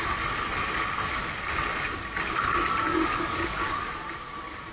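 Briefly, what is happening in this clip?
Water running down the open flume of a tube water slide, a steady rushing hiss.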